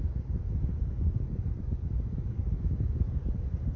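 Low, steady rumble inside a car, with wind buffeting the microphone.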